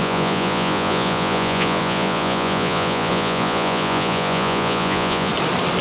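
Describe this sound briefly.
Steady rain falling, an even hiss of drops, with a faint steady low tone underneath.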